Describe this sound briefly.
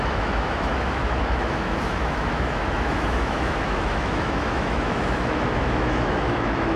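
Steady road traffic noise: a continuous rumble and hiss of passing cars, with no single vehicle standing out.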